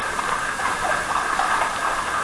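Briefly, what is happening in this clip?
Icelandic horses' hooves clopping and splashing through shallow water inside a concrete culvert, over a steady rush of flowing water.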